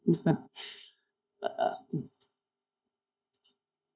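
A person's short, breathy laugh in a few quick bursts, then two faint clicks near the end.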